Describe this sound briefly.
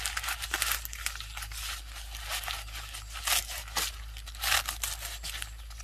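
Chaya leaves handled by hand: irregular rustling, crunching and tearing over a steady low hum.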